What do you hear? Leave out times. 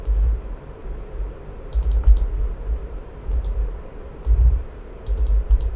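Computer mouse clicking: single clicks and quick clusters of clicks at irregular intervals, over faint low thuds.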